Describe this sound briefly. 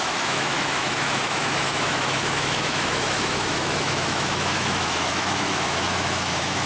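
Water rushing and splashing as a 2014 Range Rover Sport wades through a flooded stream.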